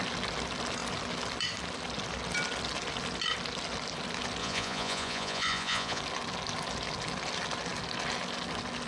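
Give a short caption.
Tomato-and-vegetable sauce simmering and bubbling steadily in a pot as pieces of fried pollock are set into it with metal tongs.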